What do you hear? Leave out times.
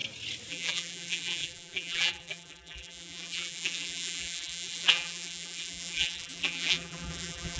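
Chowmein noodles sizzling in a large shallow steel wok while a long metal spatula scrapes and clinks against the pan as they are stir-fried and tossed.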